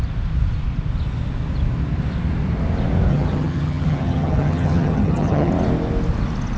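Vehicle engine running under heavy wind rumble on a moving microphone. Its pitch rises and then eases off between about two and a half and six and a half seconds in.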